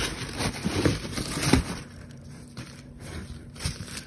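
Plastic bubble wrap and shredded paper packing filler crinkling and rustling as a hand digs through a cardboard box. The crinkling is busiest in the first two seconds and then dies down to a few small rustles.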